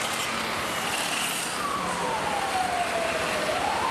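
An emergency-vehicle siren wailing, its pitch sliding slowly down through the second half and starting to rise again near the end, over a steady hiss of background noise.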